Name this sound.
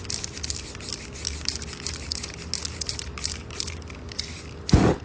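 spray can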